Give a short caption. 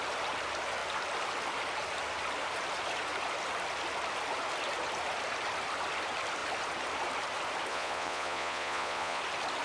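Shallow woodland brook running over stones and around fallen logs, a steady babbling rush of water.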